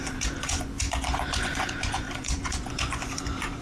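Computer keyboard typing: an irregular run of quick key clicks, over a faint steady hum.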